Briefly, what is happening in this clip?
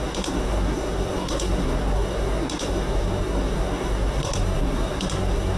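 Computer mouse clicks at a desk.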